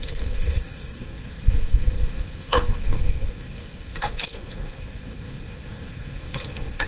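A circuit board and tools being handled on a workbench: a few sharp metallic clinks and knocks, the loudest two close together about four seconds in, with low rumbling handling noise before them and fainter clicks near the end.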